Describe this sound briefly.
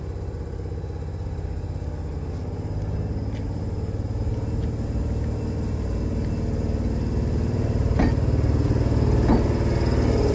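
British Rail Class 43 HST power car's diesel engine idling.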